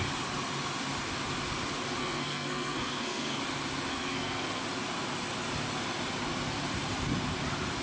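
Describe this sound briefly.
Heavy MAN TGS 40.440 truck's diesel engine running with a steady low drone as it slowly hauls a crane on a lowbed trailer.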